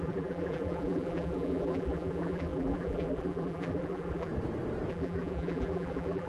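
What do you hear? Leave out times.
Sugar cane train of loaded steel cane bins rolling steadily past on the narrow-gauge tramway.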